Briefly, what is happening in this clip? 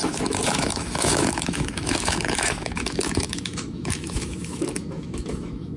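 Foil wrapper of a 2015 Panini Contenders Draft Picks trading-card pack being torn open and crinkled by hand.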